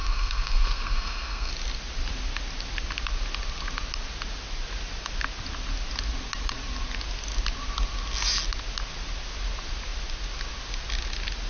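Handling noise from an angler playing a fish on a bent carp rod: a low rumble with scattered faint clicks and taps, and one sharper click about six and a half seconds in.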